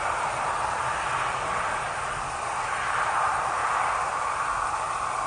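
Distant road traffic heard as a steady hiss across open country, growing slightly louder in the second half.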